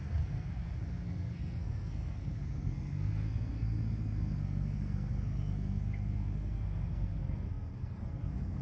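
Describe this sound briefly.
Cars driving slowly past one after another with their engines running, a low engine rumble throughout.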